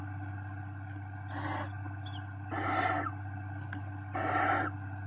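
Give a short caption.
Barn owl chicks giving hissing, rasping begging calls.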